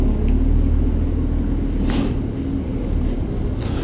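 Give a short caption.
Low, steady rumble of street traffic with motor vehicles close by.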